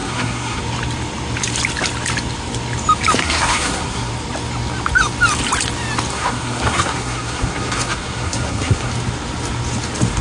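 Miniature Australian Shepherd puppies splashing and paddling in a shallow plastic tub of water, over a steady low hum. A few short high chirps or squeaks come through in the middle.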